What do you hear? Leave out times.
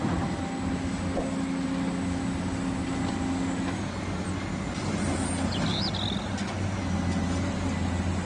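A steady, engine-like vehicle sound running throughout.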